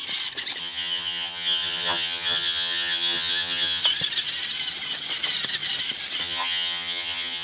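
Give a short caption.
Toy RC rock-crawler truck's electric motor and gearbox whining high, the pitch rising and falling with the throttle.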